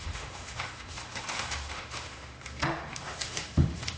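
Pages of a paper notebook being turned over: irregular paper rustles and clicks, with a few low knocks, the loudest near the end.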